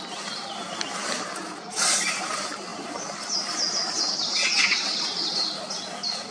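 Common chiffchaff singing, a run of short high notes stepping up and down in pitch from about three seconds in. There is a brief harsh noisy burst about one and a half seconds in.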